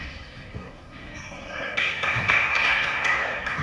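Volleyball being struck during a rally in a large gym hall that echoes: a sharp hit at the start and a few more knocks later, with players' voices swelling loudly in the second half.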